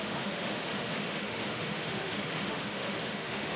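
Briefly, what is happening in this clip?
Sheet-fed offset printing press running at speed, a steady, dense mechanical whir and clatter of sheets feeding through.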